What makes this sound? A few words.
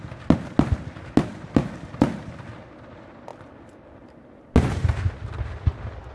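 fireworks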